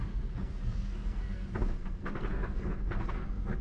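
Car engine and road rumble heard from inside the cabin as it rolls along slowly, with a run of short knocks and rattles in the second half.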